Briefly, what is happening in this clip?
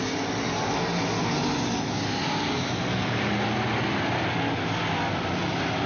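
A pack of dirt-track race cars' V8 engines running hard around the oval, a loud, steady din that swells a little as cars pass close by.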